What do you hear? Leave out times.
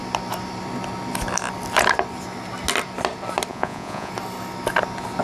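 Clear hard plastic packaging being pried and cracked open with a pen tip and fingers: irregular sharp clicks and crackles, with bursts of plastic crinkling. A television plays faintly in the background.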